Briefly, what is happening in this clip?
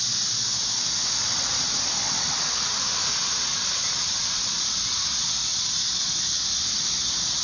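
Korean horse cicadas (Cryptotympana dubia) buzzing in one steady, unbroken high-pitched drone.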